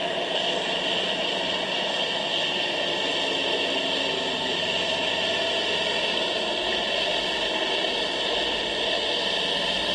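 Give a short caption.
Steady, engine-like mechanical hum with hiss, picked up through water by an underwater camera.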